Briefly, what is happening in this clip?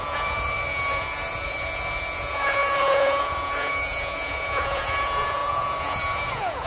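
A motorized power tool running steadily at speed with a high whine.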